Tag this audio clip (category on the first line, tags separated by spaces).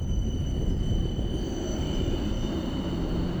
Sound effects > Vehicles
rail vehicle tram